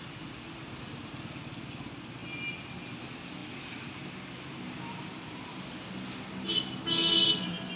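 Road traffic noise heard from a moving motorcycle, a steady rumble and hiss. A vehicle horn blares briefly about six and a half seconds in, the loudest sound.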